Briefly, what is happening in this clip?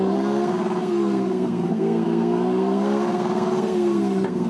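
Modified Honda Ruckus scooter engine revved over and over with its rear wheel lifted off the ground.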